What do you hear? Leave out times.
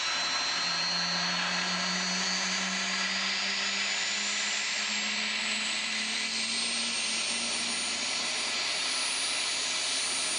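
Aérospatiale Gazelle helicopter's Turbomeca Astazou turbine starting up.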